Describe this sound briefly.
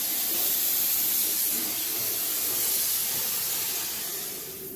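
Compressed-air paint spray gun hissing steadily as it sprays paint.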